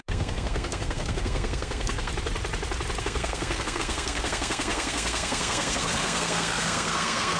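Helicopter rotor chop: a steady, rapid beating of the blades over engine noise, cutting in abruptly under half a second in.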